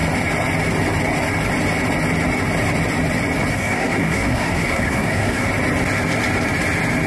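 Steady hiss with a low hum underneath, even throughout, with no distinct events.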